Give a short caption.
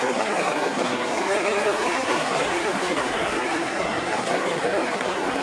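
River current rushing steadily past, a constant wash of fast-flowing water, with the river running high after rain.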